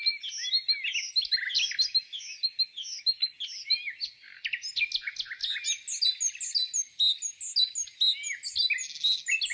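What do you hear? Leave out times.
Songbirds chirping and trilling in a busy chorus of quick, high notes.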